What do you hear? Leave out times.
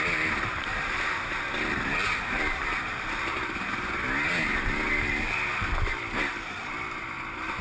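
Dirt bike engine under way on a trail ride, revving up and easing off again and again as the rider works the throttle.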